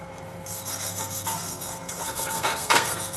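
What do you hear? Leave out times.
Fresh 7018 cap weld on steel plate being cleaned of slag by hand.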